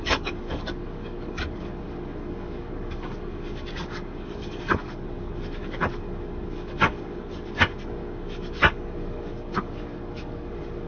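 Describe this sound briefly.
Kitchen knife cutting through a watermelon and striking a wooden cutting board: about twenty sharp knocks at uneven intervals over a steady hum.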